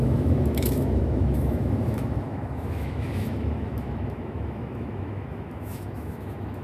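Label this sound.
background noise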